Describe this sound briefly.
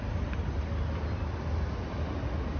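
City street traffic: DART transit buses and cars passing.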